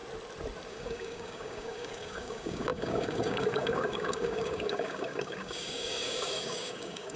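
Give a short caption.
Scuba regulator breathing heard underwater: a short hiss on each inhalation.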